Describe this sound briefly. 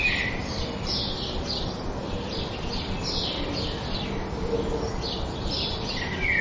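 Small birds chirping continuously.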